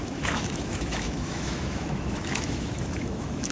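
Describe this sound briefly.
Harbour waves lapping.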